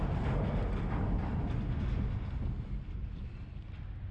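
Wind buffeting the microphone, a steady low rumble that eases a little past the middle.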